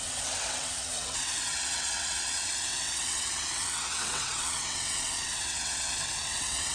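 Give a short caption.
Steam cleaner lance spraying a high-pressure jet onto stonework, a continuous hiss whose tone sweeps slowly up and down as the nozzle moves, over a steady low hum.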